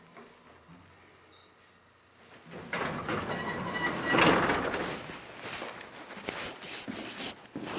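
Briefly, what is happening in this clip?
Vintage 1970s hydraulic elevator.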